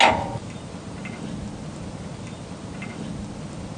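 A single sharp metallic clink just after the start as a steel drawbar pin is handled against the trailer's steel drawbar bracket, then near quiet with a few faint ticks.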